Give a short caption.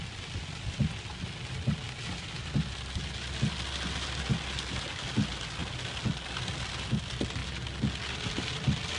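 Heavy rain falling and pattering on surfaces close to the microphone.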